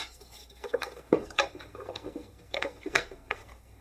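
Hard plastic casing of a letter light box being handled, giving a scattered series of sharp clicks and taps, the loudest about a second in.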